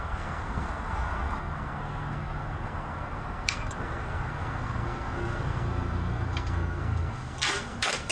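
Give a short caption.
Sharp clicks and knocks from a mountain bike's front wheel and fork being handled in a work stand, over a steady low rumble.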